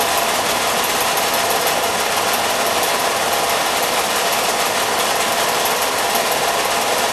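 Home-movie film projector running: a steady mechanical whirr with faint ticking.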